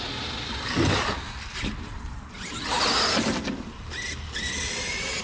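Electric RC car running on grass: the motor whines up in two loud surges, about a half and two and a half seconds in, with a thinner steady whine near the end.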